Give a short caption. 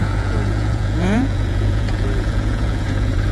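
Diesel engines of a backhoe loader and tractors running steadily at low revs.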